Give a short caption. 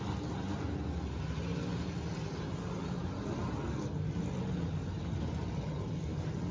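Several demolition derby cars' engines running and revving at once, their pitch rising and falling as they ram each other, with occasional sharp bangs of metal-on-metal collisions.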